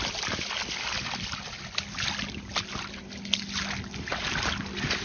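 Steps splashing through shallow, ankle-deep water, a quick run of small crisp splashes as the dog wades. Wind buffets the microphone, hardest near the end.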